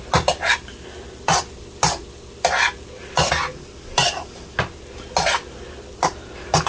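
A metal spoon scraping and turning fried rice in a nonstick pan, a short scrape about every half second to second, over a faint steady sizzle of the rice frying.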